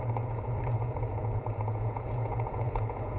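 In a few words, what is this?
bicycle ride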